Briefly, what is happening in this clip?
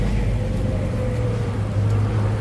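A vehicle engine running hard under load.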